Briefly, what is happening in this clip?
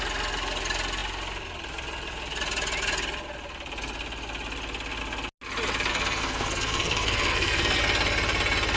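Eicher 333 tractor's diesel engine running while the tractor is driven.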